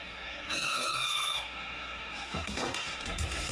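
A young pit bull gives one high whine lasting about a second, falling slightly in pitch, then a stretch of knocks and scuffling as the dog and a child tussle on the floor.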